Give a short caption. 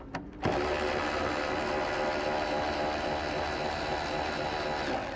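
A few light metal clicks as the socket is fitted.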